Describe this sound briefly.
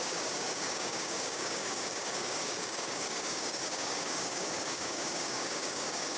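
A wadi in flash flood: fast, muddy floodwater rushing in a steady, loud roar.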